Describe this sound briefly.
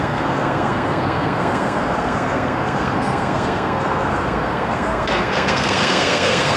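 A steady wash of distant town and railway noise with faint bird chirps.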